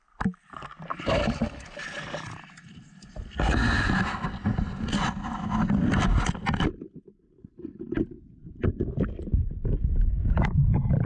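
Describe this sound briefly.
Water sounds of a spearfisher moving through a reedy shallow pond: faint lapping with small scrapes against the reeds.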